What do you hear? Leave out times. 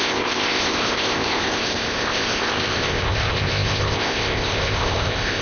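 Muddy floodwater rushing in a torrent over and around a small bridge: a loud, steady roar of water.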